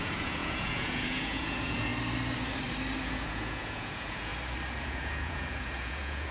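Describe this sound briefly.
City buses' engines running as they idle and pull away in slow, stop-and-go traffic: a steady low engine hum under general road noise.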